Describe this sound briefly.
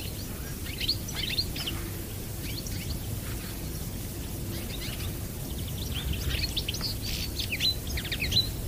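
European goldfinches twittering: faint runs of rapid high chirps and trills, over a steady low background rumble.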